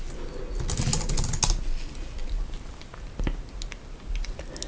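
Typing on a computer keyboard, faint: a quick run of keystrokes in the first couple of seconds, then a few scattered ones. It is a password being entered at a sudo prompt.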